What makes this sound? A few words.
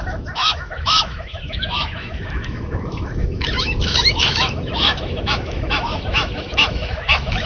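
animal calls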